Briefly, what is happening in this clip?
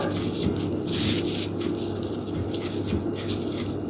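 Soft, irregular rustling and scraping of a plastic-gloved hand rolling potato pieces in breadcrumbs on a plate, over a steady low hum.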